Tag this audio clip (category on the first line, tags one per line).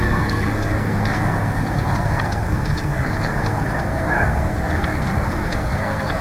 Soundscapes > Nature
Dendrophone
soundscape
alice-holt-forest
weather-data
phenological-recording
artistic-intervention
sound-installation
data-to-sound
natural-soundscape
modified-soundscape
field-recording
nature
raspberry-pi